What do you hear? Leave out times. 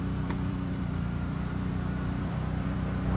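A vehicle engine running steadily.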